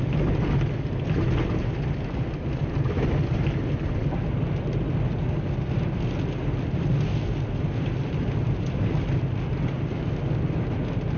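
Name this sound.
wind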